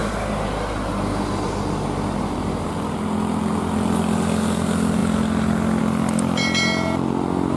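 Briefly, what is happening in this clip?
Diesel engine of a fully loaded Hino 500 dump truck pulling slowly up a steep climb, growing louder as it comes closer.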